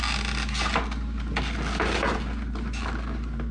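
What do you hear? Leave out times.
Cosmetics packaging being handled and rubbed, with a few light clicks and knocks, as a bottle of eye makeup remover is worked loose from its holder in a gift set. A steady low hum runs underneath.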